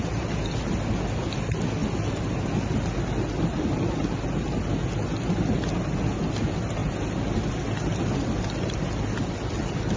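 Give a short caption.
Heavy rain and floodwater rushing down a street in a flash flood, a loud, steady, dense noise of water.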